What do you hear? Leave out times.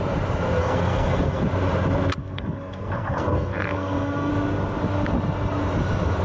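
Caterpillar 320D L tracked excavator working, its diesel engine running steadily under load as the hydraulics swing the bucket over a dump truck and empty topsoil into its bed.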